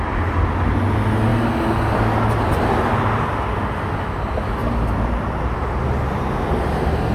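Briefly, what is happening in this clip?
Car driving through city traffic.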